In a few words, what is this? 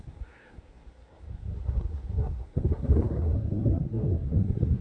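wind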